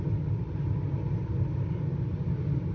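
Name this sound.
furnace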